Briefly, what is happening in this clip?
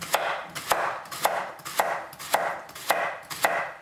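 Chef's knife slicing a leek into rounds on a wooden cutting board.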